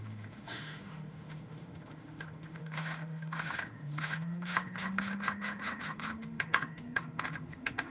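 Socket ratchet wrench clicking in quick runs as it is swung back and forth, with some metal rubbing, while threading the Loctite-coated sprocket bolts down on a motorcycle rear wheel.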